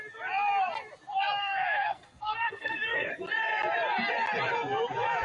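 Several people shouting and calling out in short, loud calls, with more voices joining and overlapping into a babble from about the middle on.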